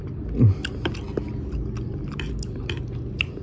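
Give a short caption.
Close-up chewing of champorado, a soft chocolate rice porridge, eaten from a spoon: soft mouth sounds and small scattered clicks.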